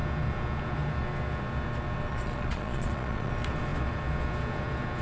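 A steady low hum with a faint steady whine above it and a few faint clicks.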